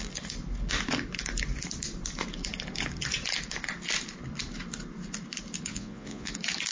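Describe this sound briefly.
Foil wrapper of a Pokémon card booster pack crinkling and tearing as it is opened by hand.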